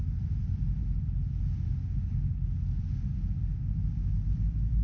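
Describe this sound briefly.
Steady low rumble of a ferry under way, its engines running.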